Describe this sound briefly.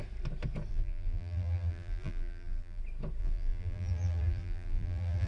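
Low, uneven rumble inside the cabin of a Tata Safari SUV driving over a rough, stony dirt track.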